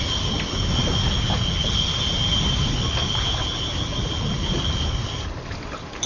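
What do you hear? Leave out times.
Outboard motors running at trolling speed under a steady low rumble of wind and hull noise.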